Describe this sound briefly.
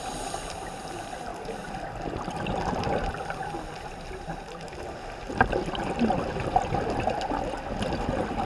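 Underwater sound of a scuba diver's regulator breathing.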